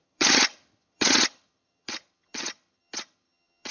canon camera various clicks
various versions of taking photos on a modern canon camera, i think it was the DXMKII or sth?
canon, click, photography